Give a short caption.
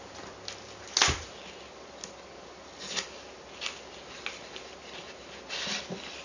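A cloth wiping a glossy cabinet top: soft rubbing and rustling strokes with scattered light taps and knocks.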